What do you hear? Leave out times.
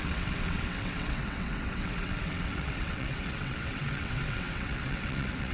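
Paramotor engine and propeller running steadily in flight, with wind rushing over the microphone.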